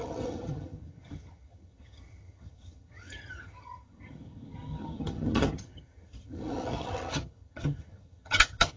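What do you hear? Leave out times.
Kitchen drawers in a motorhome being pulled open and pushed shut by hand.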